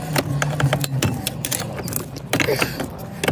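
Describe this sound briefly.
Scattered clicks, taps and knocks of a hand tool and plastic and metal parts being worked at a car's steering column.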